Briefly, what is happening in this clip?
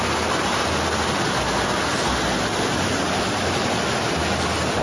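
Water rushing over a rock cascade in a river, a steady hiss.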